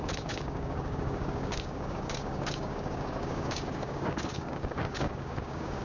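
Helicopter in flight with the door off, its rotor and engine making a steady drone with a low pulsing hum. About ten short, sharp cracks are scattered through it: rifle shots fired from the open door.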